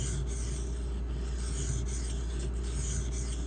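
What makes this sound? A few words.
knife sharpening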